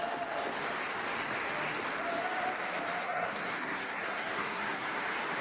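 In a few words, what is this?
audience applause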